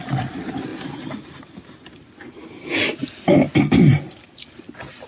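A man clearing his throat: a short, loud, rough rasp about three and a half seconds in, just after a quick breath.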